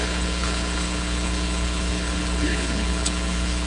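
Steady electrical mains hum from the sound system, a low buzz with many even overtones, heard clearly while the speaker pauses. There is one faint click about three seconds in.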